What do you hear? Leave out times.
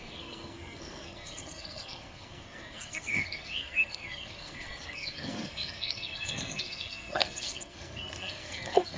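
Many small songbirds chirping and singing over one another in a busy, continuous chorus, with scattered sharp clicks.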